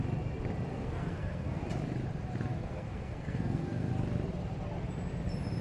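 Busy street traffic from motorcycles and scooters: a steady low engine hum, with people's voices in the background.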